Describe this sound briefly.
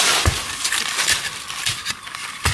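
A digging tool chopping into soil around a bamboo shoot: irregular sharp strikes, with loose earth and dry leaves crumbling and scraping between them.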